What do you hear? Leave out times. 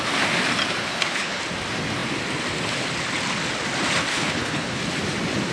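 Sea water rushing and splashing past the hulls of a sailing catamaran under way, a steady wash that swells and eases, with wind buffeting the microphone.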